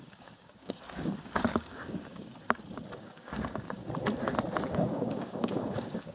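Mountain bike descending a dirt forest singletrack: tyre rumble and frame rattle with frequent sharp clicks and knocks, getting louder about halfway through as the pace picks up.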